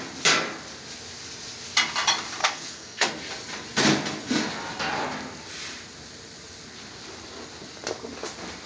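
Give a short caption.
A metal spatula clattering and scraping against a wok as chopped potato and beans are stir-fried, in repeated bursts of rapid knocks.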